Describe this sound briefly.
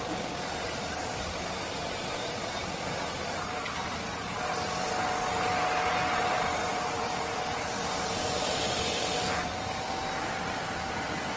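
Handheld hair dryer running steadily.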